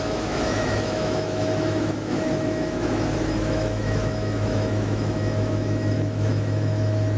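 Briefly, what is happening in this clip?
WFJ-8 super micro mill running steadily while grinding beans into fine powder: an even, loud machine hum with a steady higher tone over it.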